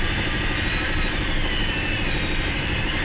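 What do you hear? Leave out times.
Shimano electric fishing reel's motor winding in line under the load of a hooked fish, a thin high whine that rises and falls in pitch, over the steady low rumble of the boat's engine idling.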